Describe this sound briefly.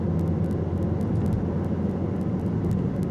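Steady low rumble of a car's engine and tyres at highway speed, heard from inside the cabin.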